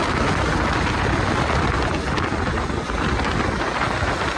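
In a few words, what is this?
wind noise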